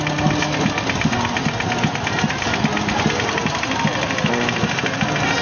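Small engine of a two-wheel walking tractor (motoculteur) running steadily with a fast, even firing beat, and voices talking over it.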